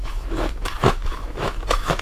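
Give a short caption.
Ice being crunched and chewed in the mouth, close to the microphone.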